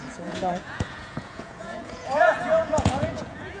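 A football kicked on the pitch: two dull thuds, one about a second in and a louder one about three seconds in. Men shout across the pitch.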